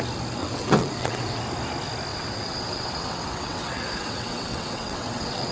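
Insects in dense summer vegetation keep up a steady high-pitched chorus over a low background rumble, with a brief voice-like sound about a second in.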